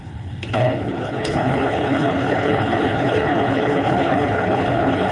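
Small bench metal lathe switched on with a click about half a second in, then its motor and spindle run with a steady hum.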